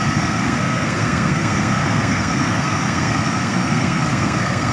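Muddy floodwater rushing and churning as it pours over a weir, a steady, loud rushing noise.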